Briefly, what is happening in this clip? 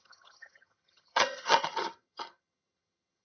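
Curry simmering faintly in an aluminium karahi.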